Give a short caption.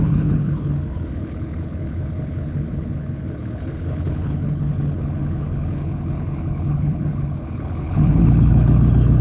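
A 6.6-litre LML Duramax V8 turbodiesel pickup engine runs with an even pulsing as the truck moves slowly across the yard.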